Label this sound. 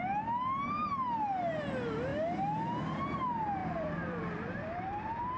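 siren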